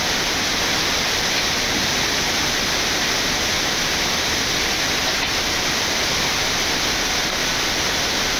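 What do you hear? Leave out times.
Steady rushing noise on the flight deck of a Boeing 787-9 climbing out after takeoff, with flaps still extended.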